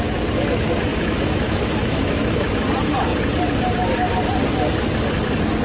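Steady low rumble of an idling engine, even throughout, with faint voices murmuring in the background.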